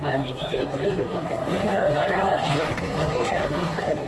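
Speech and chatter: several voices talking.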